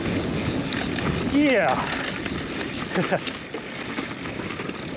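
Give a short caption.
Mountain bike riding fast down a dirt trail: continuous tyre and drivetrain noise with frequent knocks and rattles over bumps.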